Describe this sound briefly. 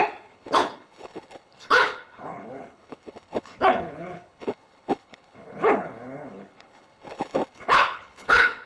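A dog barking.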